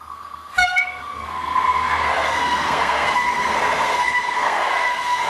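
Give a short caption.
Two coupled SNCF X72500 diesel railcars passing at speed.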